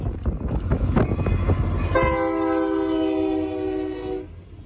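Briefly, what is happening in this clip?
Union Pacific SD70M diesel locomotive's air horn sounding a multi-note chord: one short blast.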